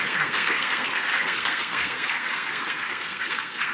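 Audience applauding: many hands clapping in a dense patter that eases off near the end.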